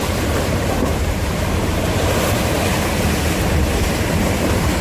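Sea surf washing against a rocky shore, with wind rumbling on the microphone.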